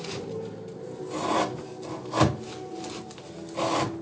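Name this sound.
knife cutting rope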